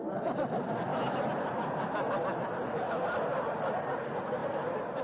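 Audience laughing, many voices at once in a dense, steady mass of sound.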